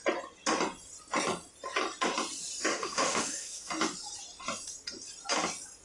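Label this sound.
spatula stirring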